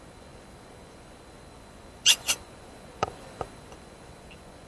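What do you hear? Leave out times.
Four short, harsh, hissy animal calls.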